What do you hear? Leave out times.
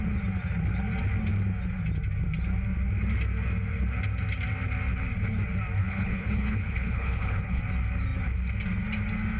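Citroën Saxo VTS rally car's 1.6-litre sixteen-valve four-cylinder engine running hard, heard from inside the cabin, its pitch rising and dropping repeatedly through the gear changes.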